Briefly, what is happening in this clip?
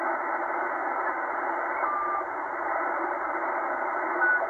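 Tecsun H-501X shortwave receiver in upper-sideband mode giving a steady hiss of static and band noise while being tuned up through the aeronautical band, with a few brief whistle tones passing as signals are tuned through.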